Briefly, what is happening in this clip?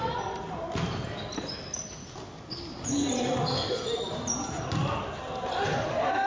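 Basketball game in a large, echoing indoor gym: the ball bouncing on the hardwood court, with players' and onlookers' voices calling out.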